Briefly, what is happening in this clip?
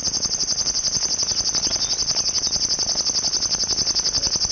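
River warbler singing: one long, high, rhythmic reeling buzz of rapidly repeated notes, starting a moment in.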